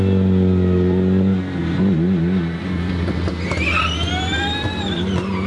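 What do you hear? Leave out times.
Engines of several rally and race cars running as they drive up the course in a line, with a steady low engine note throughout.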